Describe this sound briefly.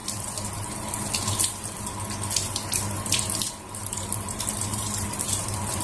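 Water running from a kitchen tap into a sink.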